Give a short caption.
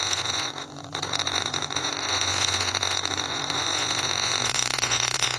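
JBL portable speaker pushing hard bass through its passive radiator.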